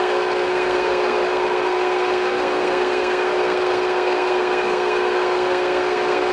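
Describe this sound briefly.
Arctic Cat mini bike's small engine running under the rider.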